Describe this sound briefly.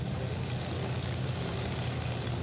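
A North American T-6 Texan-type trainer's radial engine and propeller running steadily as the plane taxis along the runway.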